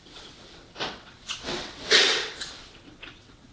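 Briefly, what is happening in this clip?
Close-miked chewing of crunchy fried Chinese takeout food.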